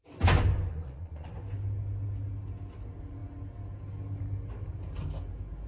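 ZREMB passenger lift starting off: a loud clunk about half a second in as the car sets off, then the steady low hum of the hoist drive and the rumble of the car travelling up or down the shaft, with occasional light clicks and rattles.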